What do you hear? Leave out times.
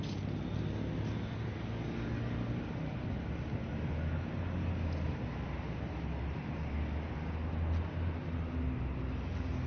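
Steady low rumble of road traffic.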